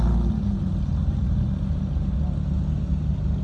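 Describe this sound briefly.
Sports car engines idling in a slow-moving line.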